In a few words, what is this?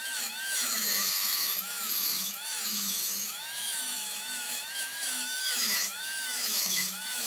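wood lathe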